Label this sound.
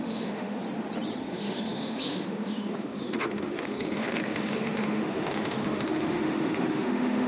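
bird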